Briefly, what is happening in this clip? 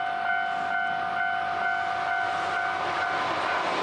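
Railway level-crossing warning bell ringing steadily while a train approaches.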